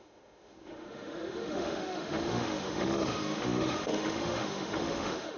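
Makita cordless drill running off a hand-cranked generator: its motor whirs up about a second in, the pitch rising and falling with the uneven cranking, then stops suddenly near the end.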